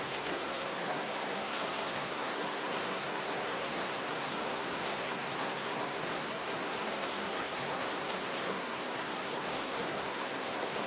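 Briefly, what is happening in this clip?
Steady rain falling, an even, unchanging wash of noise with no thunderclaps or gusts standing out.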